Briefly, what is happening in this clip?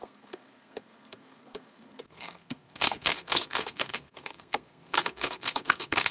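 Hands squeezing, poking and pressing slime: a run of wet clicks, pops and squelches.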